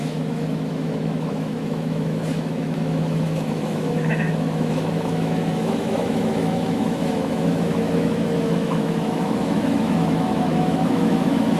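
Diesel engine of a Schäffer 2445 Nordic HD 4wd compact wheel loader running steadily as the loader drives up a sandy track, growing louder as it comes closer.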